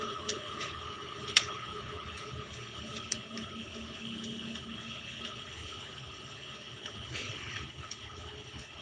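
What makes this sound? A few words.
rumble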